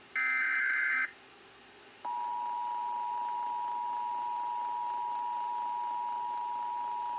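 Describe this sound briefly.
Emergency Alert System test coming over a desktop loudspeaker.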